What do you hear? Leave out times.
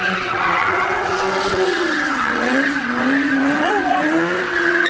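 A car doing donuts.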